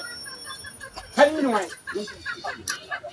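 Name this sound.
draughts piece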